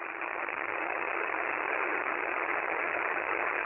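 Shortwave receiver hiss on 40-metre single sideband: steady band noise heard through the receiver's narrow voice passband while no station is transmitting. It swells slightly in the first second, then holds level.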